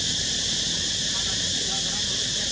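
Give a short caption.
Steady, unbroken high-pitched chorus of insects such as cicadas or crickets, with faint short chirps underneath.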